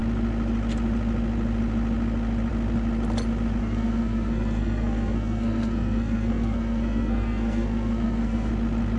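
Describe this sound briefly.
Kubota KX121-3 mini excavator's diesel engine running steadily.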